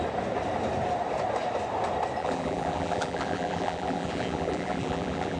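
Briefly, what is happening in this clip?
Alishan Forest Railway narrow-gauge train running, its wheels clacking over the rail joints over a steady rumble and rattle of the carriage.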